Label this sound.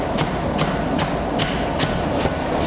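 power hammer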